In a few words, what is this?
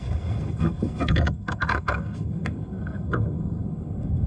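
fishing tackle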